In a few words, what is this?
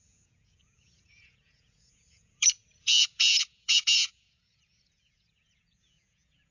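black francolin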